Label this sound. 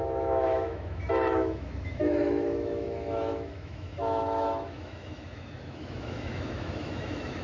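train horn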